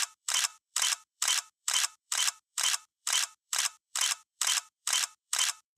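Camera shutter firing over and over at a steady pace, about two clicks a second, with dead silence between the clicks.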